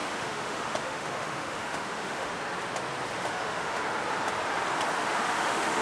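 Steady outdoor street ambience: an even wash of traffic and town background noise, with a few faint light ticks.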